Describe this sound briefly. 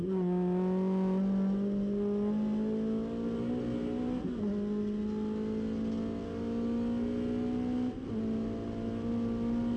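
Datsun 510 race car's engine under hard throttle, heard from inside the cabin.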